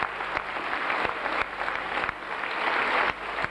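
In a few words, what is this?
applause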